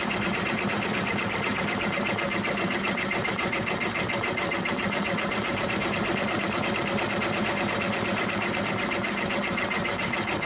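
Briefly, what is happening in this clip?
Embroidery machine stitching continuously, a rapid even run of needle strokes with a steady mechanical hum.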